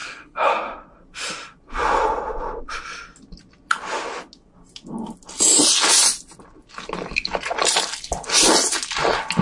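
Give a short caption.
Close-miked slurping and wet chewing of spicy stir-fried ramen noodles, with several long loud slurps and smaller smacking clicks between them.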